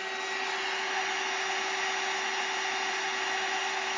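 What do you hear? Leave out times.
Handheld craft heat gun blowing steadily, a fan rush with a steady motor hum, heat embossing a stamped sentiment.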